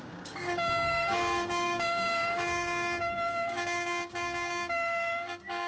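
Vintage diesel railcar's horn sounding a series of loud blasts, from about a second in. The blasts vary from short toots to ones over a second long, and the pitch shifts between notes.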